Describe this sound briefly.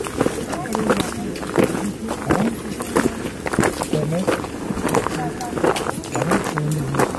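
Footsteps on a dirt and gravel trail, with several people talking in the background.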